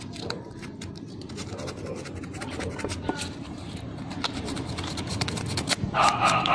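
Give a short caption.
Small clicks, taps and rubbing as fingers handle the metal contacts and plastic housing of a Honda TMX 125 Alpha's starter-switch assembly.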